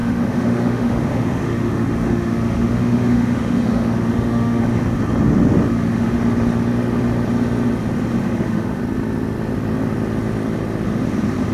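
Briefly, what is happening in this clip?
MRF 140 RC pit bike's 140 cc single-cylinder four-stroke engine running under way, heard from the bike as it is ridden. The engine note holds mostly steady, with small rises and falls in pitch a few times as the throttle changes.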